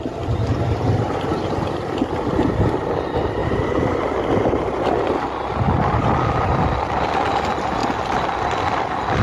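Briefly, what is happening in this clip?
Motorcycle riding along a road, its engine and road noise running throughout.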